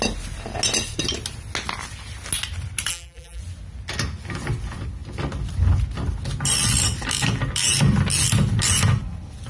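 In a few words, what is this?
ratchet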